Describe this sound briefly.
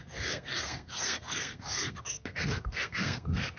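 Edge of a card holder rubbed with a small square of fine sandpaper, first in a fast, dense run of back-and-forth strokes.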